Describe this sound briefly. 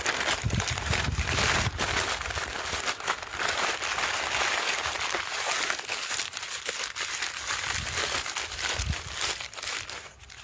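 Sheets of newspaper crinkling and rustling as they are folded, crumpled and twisted around a sweet potato to wrap it. The rustling comes in uneven handfuls.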